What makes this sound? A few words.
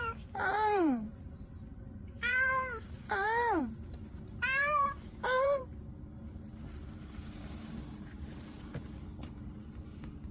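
cat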